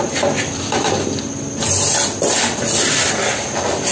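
A spoon scraping dry ground-peanut powder (palli podi) around an aluminium kadai, with soft rustling of the powder. It comes as several short strokes with a few light clicks.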